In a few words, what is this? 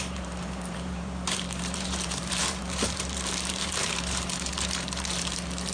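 plastic bag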